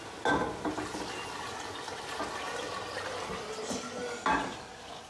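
Chicken stock being poured into a soup pot: a steady pour of liquid, with two sharp knocks, one about half a second in and one near the end.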